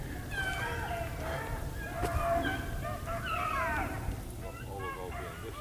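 A pack of beagles baying on a rabbit's trail, several dogs' voices overlapping in long, bending cries that thin out near the end.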